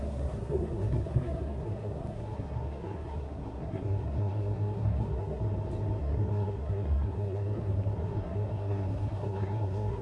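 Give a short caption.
Inside the carriage of a Singapore MRT East-West Line train running on an elevated track between stations: a continuous rumble of the wheels on the rails with a steady hum.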